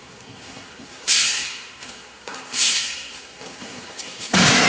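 Two short swishes of movement on tatami mats, then near the end a loud thud and slap as a judoka thrown with uki otoshi lands on the mat.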